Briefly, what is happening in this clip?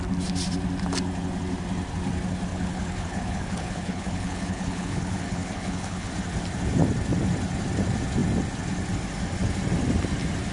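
Dodge Ram 2500's V8 engine idling steadily.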